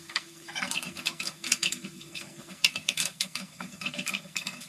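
Steel spatula scraping and clicking irregularly against a metal frying pan while thick onion-tomato masala paste is stirred and fried.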